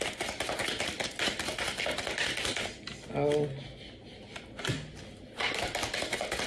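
Deck of tarot cards being shuffled by hand, a rapid patter of cards dropping and slapping together. The shuffling runs for about three seconds, stops for a short hum and a single tap, then starts again about five and a half seconds in.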